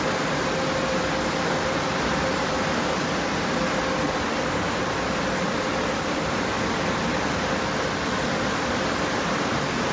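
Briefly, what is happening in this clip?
Overhead car wash dryer blowers running: a loud, steady rush of air with a steady whine from the fan motors.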